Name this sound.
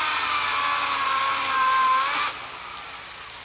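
chainsaw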